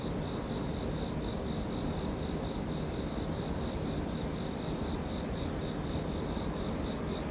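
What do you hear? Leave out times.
Crickets chirping in a steady, evenly pulsing rhythm over a constant low rumble.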